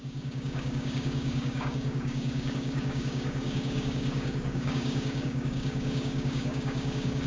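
Clothes dryer running: a steady low mechanical hum that pulses rapidly, about ten times a second, with a few faint ticks.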